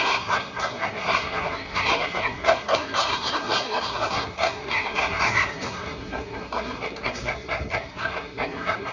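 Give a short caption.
A flock of flamingos calling together: many overlapping honking calls in a dense, unbroken chatter.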